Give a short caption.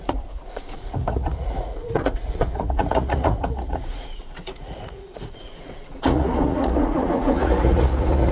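1983 Volvo dump truck diesel engine being started cold after sitting untouched for a month.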